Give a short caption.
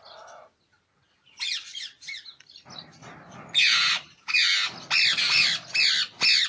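Rose-ringed parakeets giving rapid, rhythmic feeding or begging calls during formula feeding.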